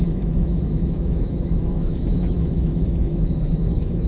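Steady low rumble of an Airbus A320's jet engines at taxi power heard inside the passenger cabin, with a thin steady high whine above it.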